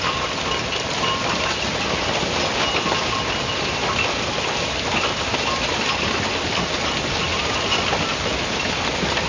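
Heavy hail falling steadily: a dense, continuous clatter of many small impacts as hailstones splash into the water of an above-ground pool and strike its frame and liner.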